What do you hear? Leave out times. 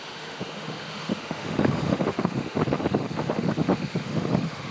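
A truck driving across a harvested field.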